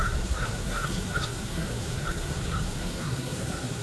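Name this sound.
bird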